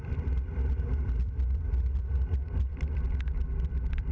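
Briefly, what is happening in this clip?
Steady, loud wind buffeting the microphone of a bike-mounted camera on a fast road-bike descent, heaviest in the low rumble, with a few short clicks and rattles along the way.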